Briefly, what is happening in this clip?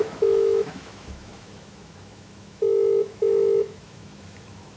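Telephone ringback tone heard through a smartphone's speaker while an outgoing call rings.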